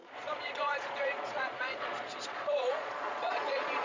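Speech only: voices talking outdoors, with no other clear sound.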